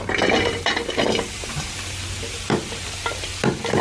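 Crumbled khoa being tipped and pushed around in a hot iron kadai with a metal spatula: a soft sizzle and scraping, then several sharp knocks of metal on the pan in the second half.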